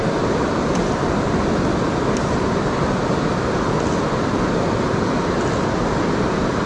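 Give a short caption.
Steady rush of flowing river water, an even noise at a constant level.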